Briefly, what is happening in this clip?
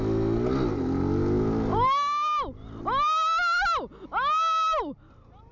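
Mini bike's single-cylinder engine revving up and pulling hard.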